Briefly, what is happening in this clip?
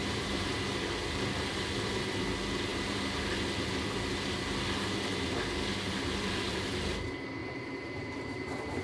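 Washing machine running: a steady mechanical hum from its motor and drum with a faint steady high tone.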